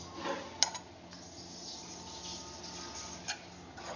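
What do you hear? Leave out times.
Serving spoon clinking and scraping as pork Bicol Express is spooned into aluminium foil trays.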